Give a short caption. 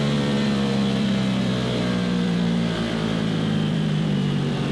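KTM Duke 390's single-cylinder engine through a Scorpion Serket Taper 3/4 exhaust, running hard on a rolling-road dyno with the rear wheel driving the roller. Its pitch climbs and drops back several times as the throttle is opened and eased off.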